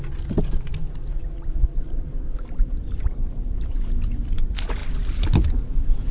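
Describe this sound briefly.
Steady low rumble with water lapping against a bass boat's hull.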